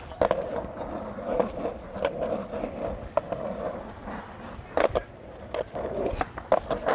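Skateboard wheels rolling on asphalt, with several sharp clacks of the board hitting the ground, a few of them in the second half.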